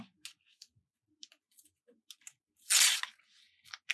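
Gridded backing paper being peeled off self-adhesive Filmoplast embroidery stabilizer: a few light paper clicks, then one short tearing rip about three seconds in.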